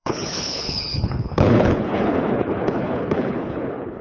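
Fireworks: a high whistle that falls slightly in pitch, then a loud bang about one and a half seconds in, followed by dense crackling that cuts off abruptly.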